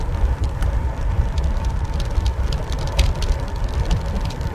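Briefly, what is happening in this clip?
Bicycle riding on a concrete path, heard from the handlebars: a steady low rumble of tyres and wind with small rattles and a faint steady whine.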